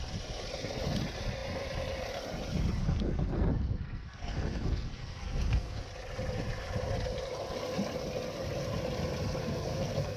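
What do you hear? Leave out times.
Wind buffeting the microphone in gusts on an open boat, over a steady hiss and a faint hum.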